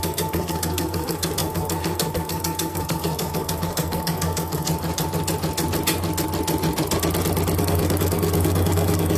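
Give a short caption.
CNY portable embroidery machine stitching at speed: a rapid, even run of needle clicks over a steady motor whine. It is running smoothly with no trouble on a test stitch-out after repair.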